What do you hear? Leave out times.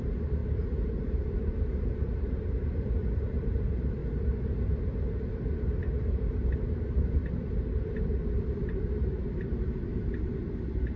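Steady road and tyre rumble heard inside a Tesla electric car's cabin while driving.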